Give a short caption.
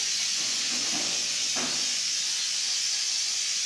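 Compressed-air spray gun hissing steadily as it sprays a chrome-effect coating onto a glass.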